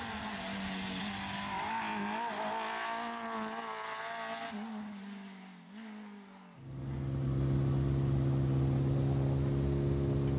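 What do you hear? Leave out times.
Rally car engine under load on a tarmac stage, its pitch rising and dropping through gear changes as the car drives past and pulls away.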